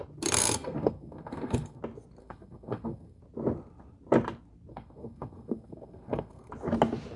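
Ratchet and socket extension clicking and scraping irregularly as the two 7 mm door panel screws are given their final tightening, with a louder rasp about half a second in.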